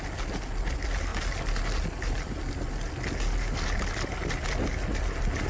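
Wind buffeting the microphone and the rumble of bicycle tyres on a long, fast downhill, with scattered small knocks and rattles from the bike on the road.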